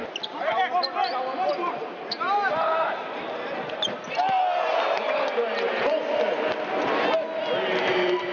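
Arena court sound during a college basketball game: a basketball bouncing on the hardwood, sneakers squeaking, and players' and crowd voices over the hall's echo. A steady held tone sounds for about a second near the end.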